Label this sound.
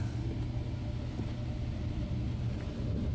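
cabin air filter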